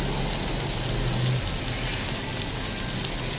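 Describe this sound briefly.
Meat sizzling steadily on an electric grill pan, with a few sharp clicks as it is cut with kitchen scissors and handled with chopsticks.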